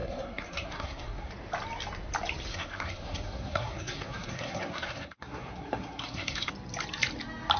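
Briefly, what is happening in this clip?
Water splashing and dripping in a plastic basin as a hand scoops and pours water over a baby monkey, in many small irregular splashes.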